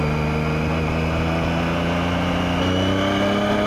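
Yamaha FZ-09's three-cylinder engine running under light throttle, its note rising slowly in pitch as the bike gathers speed.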